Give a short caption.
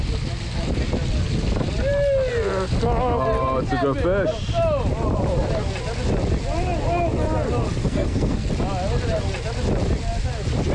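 Steady wind noise on the microphone and boat noise at the rail, with people calling out in short excited exclamations now and then.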